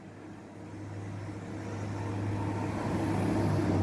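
Passenger train, which the spotter identifies as a Class 195 diesel multiple unit, approaching and running under the bridge. Its steady low engine drone and rumble grow louder throughout and are loudest near the end.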